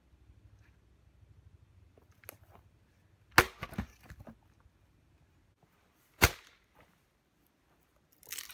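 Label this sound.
firewood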